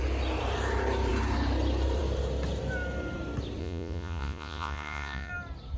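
Fluffy ginger cat meowing several times, with a long meow about four and a half seconds in, asking for food.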